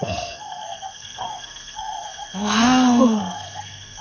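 Night ambience of short chirping animal calls, then about two and a half seconds in a drawn-out, wordless voice sound of wonder, an "ooh" that rises and falls for just under a second.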